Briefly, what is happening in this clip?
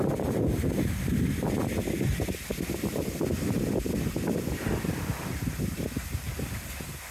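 Gusting wind hissing and rustling through a tall stand of bamboo, rising and falling in waves with three strong gusts. Each gust also buffets the microphone with a low rumble.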